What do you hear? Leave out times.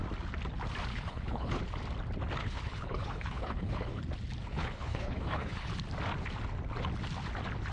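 Wind buffeting the microphone in a steady low rumble, over water splashing and lapping against a kayak.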